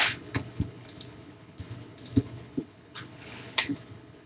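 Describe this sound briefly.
Computer mouse clicking irregularly, faint and sharp.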